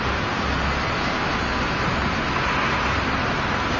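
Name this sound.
background noise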